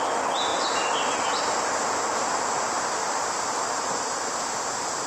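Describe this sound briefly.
Woodland ambience: a steady high insect hum.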